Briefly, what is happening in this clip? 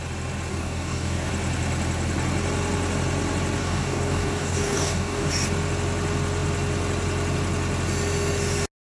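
New Holland skid steer engine running steadily, heard from the operator's cab as a loud low drone with a steady higher hum.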